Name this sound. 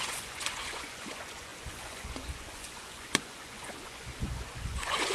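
fish splashing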